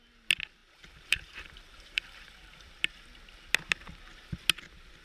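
Water splashing: a string of small, irregular splashes, about one every half second to a second, over a steady hiss of moving water, as from someone swimming or wading.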